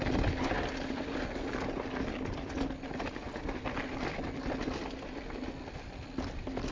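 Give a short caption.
Giant Fathom 2 hardtail mountain bike rolling over a rocky dirt trail: tyres crunching on grit and stones, with frequent clicks and rattles from the bike over the bumps and wind rumbling on the microphone.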